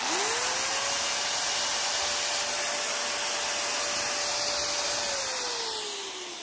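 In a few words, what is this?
electric drill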